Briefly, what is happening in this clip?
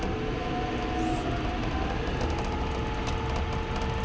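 Cat D5N XL crawler dozer running under load while pushing dirt with its blade: a steady diesel engine drone with a held whine over it and faint, scattered clatter from the steel tracks.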